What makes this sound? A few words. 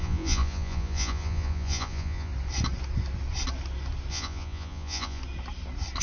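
diesel engine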